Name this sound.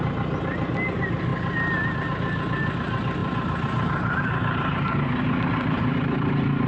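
tractor engine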